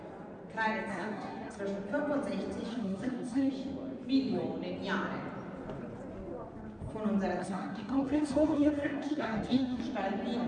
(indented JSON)
{
  "title": "Parco Regionale di Porto Conte, Alghero Sassari, Italy - Neptune's Grotto",
  "date": "2005-07-07 22:05:00",
  "description": "One afternoon we took the 600 and something steps down the side of a cliff to visit Grotta di Nettuno, a beautiful but crowded cave. I hoped to get some recordings of natural reverb but instead recorded The Cave MC who walked around with a wireless mic and detailed the history.",
  "latitude": "40.56",
  "longitude": "8.16",
  "altitude": "2",
  "timezone": "Europe/Rome"
}